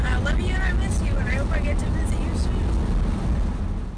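Car cabin noise from a moving car: a loud, steady low rumble of road and engine noise, with a girl's voice talking over it in the first couple of seconds. The sound fades away near the end.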